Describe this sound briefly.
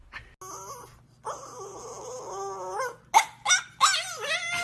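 French bulldog howling, with long wavering howls giving way to shorter, falling yelps and barks.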